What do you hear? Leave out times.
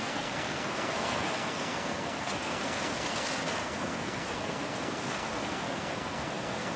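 Sea surf washing against shoreline rocks.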